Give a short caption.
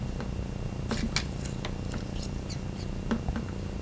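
Scattered light clicks and taps as a feather wand toy is jiggled against a rattan sofa frame and tile floor during cat play.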